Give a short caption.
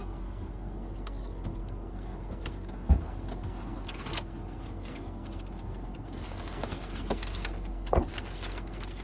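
Steady low hum of a car cabin with the engine running, with a constant drone from the climate fan. A few sharp knocks and clicks cut across it.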